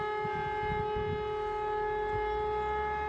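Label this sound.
siren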